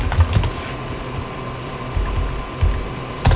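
Keystrokes on a computer keyboard: a quick run of typing, a pause, then more typing and one sharper key press near the end.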